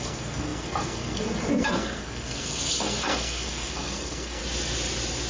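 Fish fillet frying in hot oil in a stainless sauté pan, a steady sizzle as it finishes cooking on its second side. A few short knocks break through it, about a second in, near two seconds, around three seconds and near the end.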